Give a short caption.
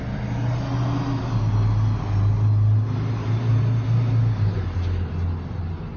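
Motor vehicle engine running at a low, steady drone, its pitch stepping up and down several times as the vehicle changes speed.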